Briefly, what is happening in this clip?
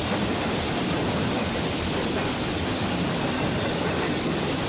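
Double-stack container freight cars rolling steadily past close by, with the continuous noise of steel wheels on the rails. Under it runs a steady high hiss from an air leak on a locomotive standing nearby.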